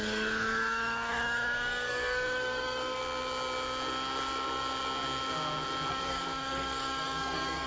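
Nitro-engined RC helicopter's engine and rotors running at flying speed as it lifts off and hovers: a loud, steady whine whose pitch finishes rising in the first moment, then holds level.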